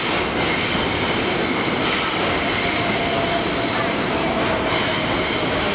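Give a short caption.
New York City Subway R188 train pulling out of an underground station and running past on the track: a steady, loud rumble of steel wheels on rail. A sustained high whine rides over the rumble, with an occasional clack.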